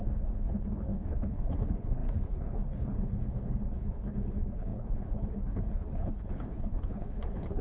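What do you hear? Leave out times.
Jeep Wrangler driving slowly on a rough dirt track: a steady engine and drivetrain drone.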